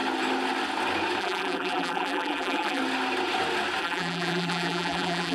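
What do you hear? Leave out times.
Crushed-stone ballast sliding and rattling out of a tipped dump truck bed, a steady gritty rush.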